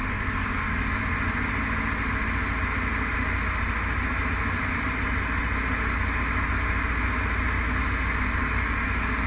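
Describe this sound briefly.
Cabin noise of a single-engine light aircraft in flight: a steady drone of the piston engine and propeller mixed with airflow rush.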